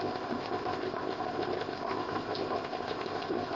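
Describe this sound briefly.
Underwater ambience picked up by a camera in a waterproof housing on the seabed: a dense, continuous crackle of small clicks and ticks.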